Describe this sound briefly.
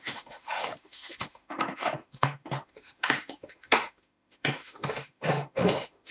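Plastic wrap and foil card packs of a hockey card box crinkling and tearing as the box is opened and the packs are handled.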